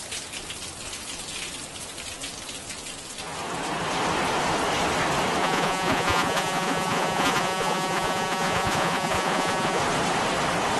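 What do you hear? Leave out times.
Heavy rain in a thunderstorm.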